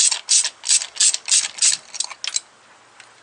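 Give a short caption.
Hand ratchet clicking in quick runs as a spark plug socket on an extension loosens the spark plugs in a VW 1.8T four-cylinder head, between scattered metal clicks and taps of the tools.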